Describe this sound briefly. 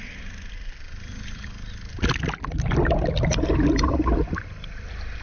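Water sloshing and rumbling against a mask-mounted action camera at the sea surface.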